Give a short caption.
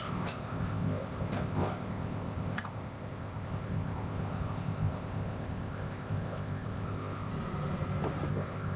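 Steady roar of a restaurant kitchen's gas burners and ventilation around a large boiling soup cauldron, with scattered sharp clinks of earthenware bowls and a metal ladle.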